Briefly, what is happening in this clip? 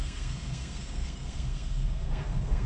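Steady low engine and road rumble of a moving car, heard from inside the cabin.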